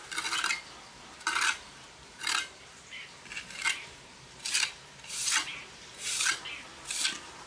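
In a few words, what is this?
hand tool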